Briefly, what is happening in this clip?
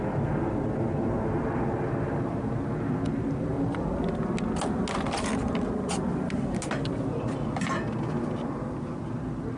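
Air Force One, a four-engined Boeing 747-based VC-25A jet, passing overhead.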